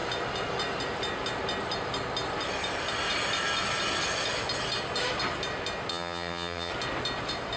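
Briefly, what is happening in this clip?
Freight train rolling across a grade crossing, its wheels clicking steadily over the rail joints.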